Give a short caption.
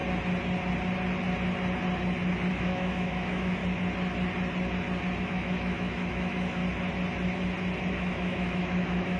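A vehicle engine idling, a steady low hum with a fast even throb, heard from inside the cab.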